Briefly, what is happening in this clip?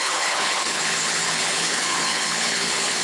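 Dyson V6 Absolute cordless stick vacuum with its direct-drive floorhead fitted, switching on abruptly and running steadily with a high whine in normal power mode.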